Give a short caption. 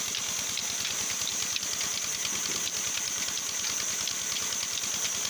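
Large sawmill band saw running steadily while ripping a log lengthwise: a fast, even machine rhythm under a steady high-pitched whine.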